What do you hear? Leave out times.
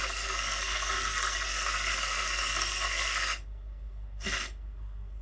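Aerosol can of whipped cream spraying onto a mug of coffee.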